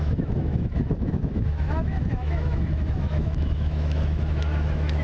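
A steady low motor hum, like an engine running nearby, with faint voices over it.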